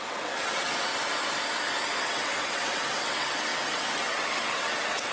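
Handheld Stanley hot air gun running steadily with a loud, even rush of blown air. It cuts off with a click near the end.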